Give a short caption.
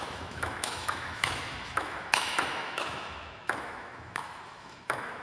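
Table tennis rally.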